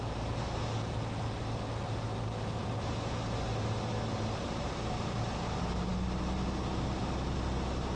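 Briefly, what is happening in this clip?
Piper Cherokee 180's four-cylinder Lycoming engine and propeller droning steadily, heard inside the cabin in flight.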